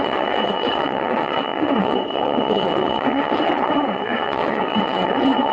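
Shortwave receiver's speaker tuned to a weak tropical-band broadcast on 4865 kHz: heavy static hiss, with a faint voice coming and going beneath it. A steady high whistle runs over it, the heterodyne from the neighbouring station on 4862 kHz, and drops out briefly near the end.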